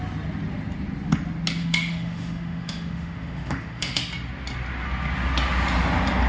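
Steel tyre levers clinking irregularly against a cast alloy motorcycle rim as the tyre bead is levered over the rim edge. A low rumble swells in the background during the second half.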